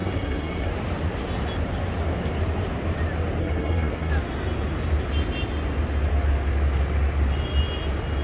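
City street ambience: a steady rumble of traffic with people's voices mixed in.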